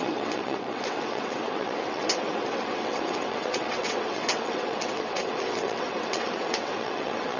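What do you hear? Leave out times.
Steady engine drone heard from inside a moving vehicle, with frequent sharp, irregular clicks and rattles.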